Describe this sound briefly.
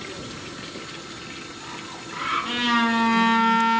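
Steady running water.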